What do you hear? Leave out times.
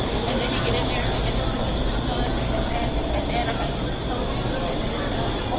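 Loud, steady rush of air from an indoor skydiving vertical wind tunnel running at flying speed with flyers in it, with a thin steady high whine over the low rumble.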